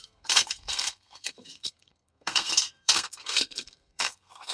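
A steel shovel scraping into and scooping river-rock stone, the stones clinking and rattling against the blade and each other in an irregular string of short scrapes.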